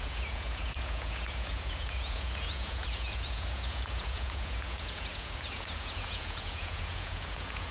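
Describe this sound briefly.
Rural outdoor ambience: a steady low rumble with faint bird calls and scattered light ticks.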